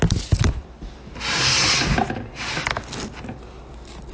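Handling noise from a hard object and the phone: a quick run of knocks and clicks, then a rubbing hiss lasting just under a second about one and a half seconds in, and a few more clicks after it.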